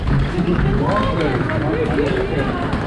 mettmann, mittelstrasse, schritte und rollen
schritte und gezogene rollkoffer auf kofsteinpflaster
- soundmap nrw
project: social ambiences/ listen to the people - in & outdoor nearfield recordings